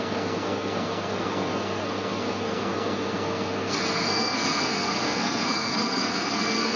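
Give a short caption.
Metal lathe running while a boring bar takes a light finishing cut inside a steel tube.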